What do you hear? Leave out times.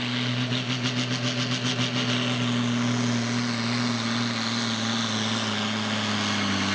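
Valmet tractor's six-cylinder diesel running flat out under heavy load while dragging a tractor-pulling sled.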